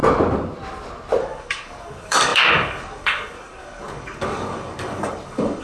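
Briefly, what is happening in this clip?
Pool break shot.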